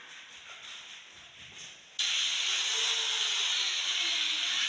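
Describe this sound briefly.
Electric drill with a paddle mixer running with a loud hissing, scraping noise.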